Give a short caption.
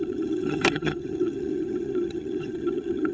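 Road noise from a bicycle-mounted camera riding through city traffic: a steady low rumble, with cars running alongside.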